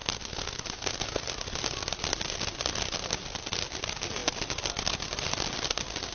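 Ground fountain firework spraying sparks, crackling continuously with a dense run of small pops. It gets going just after the start and keeps an even level.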